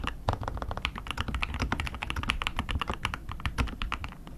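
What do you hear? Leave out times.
Fast, continuous touch-typing on an Ikki68 custom mechanical keyboard with lubed, tape-modded Gateron Ink Black linear switches: a dense run of thocky keystrokes.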